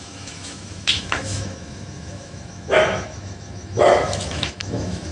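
Crickets trilling steadily, with a dog barking twice, about two and a half and four seconds in, the second bark the loudest, and a softer bark near the end. A couple of sharp clicks come about a second in.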